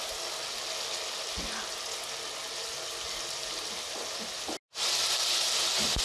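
Chopped tomatoes, garlic and whole spices sizzling steadily in ghee in a pot as the masala is sautéed. The sound cuts out briefly near the end and comes back louder, with a single sharp click just after.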